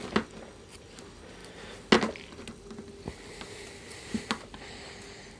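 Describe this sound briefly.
Scattered taps, scratches and rustles against a gaming chair's padded back as a hand and a cat's paws play through the gap in it.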